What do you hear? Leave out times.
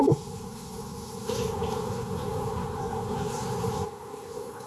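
Overhead shower running, water spraying steadily down onto a person's hair.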